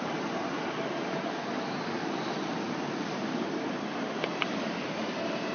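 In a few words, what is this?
rowing machine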